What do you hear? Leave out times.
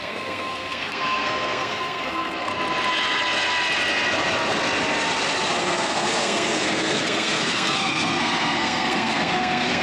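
Turbofan engines of a twin-engine widebody jet airliner at takeoff power.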